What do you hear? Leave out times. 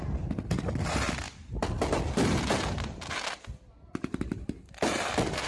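Aerial fireworks exploding in quick succession.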